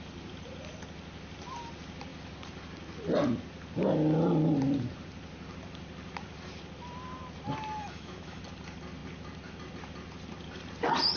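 Animal calls: a short call about two and a half seconds in, a longer wavering call right after it, and a loud sharp call near the end, with a few faint short whistles between.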